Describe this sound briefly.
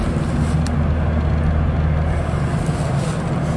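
Saab JAS 39 Gripen's jet engine at full takeoff power, a steady loud rush with a low hum and some crackle, as the fighter rolls down the runway and away on afterburner.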